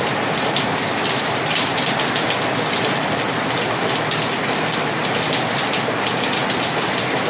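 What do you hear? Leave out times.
Steady rain falling, an even hiss dotted with many small taps of individual drops.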